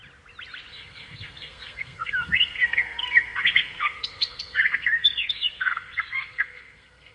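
Birds chirping in many quick, overlapping calls and trills. They fade in, are loudest in the middle and thin out near the end.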